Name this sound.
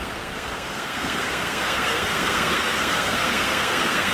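ocean surf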